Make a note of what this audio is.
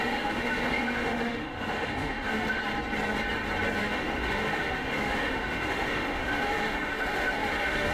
Soundscapes > Other
Railway Turntable
German railroad turntable from ERA III (steam era).